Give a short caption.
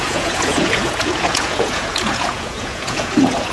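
Soft steady hiss of water lapping at a boat, broken by a few faint clicks and knocks.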